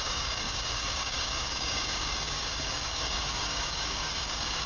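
Steady, even background noise with a low rumble and no distinct events.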